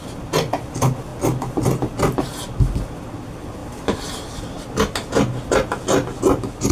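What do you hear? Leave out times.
Dressmaking scissors snipping through adire print fabric, cutting out a neckline facing.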